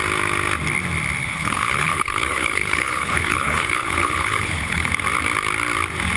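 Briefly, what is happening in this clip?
A four-stroke racing quad's engine heard from its own onboard camera, run hard at high revs.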